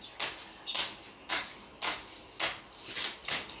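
A tarot deck being shuffled by hand: short, soft card-slapping strokes about twice a second.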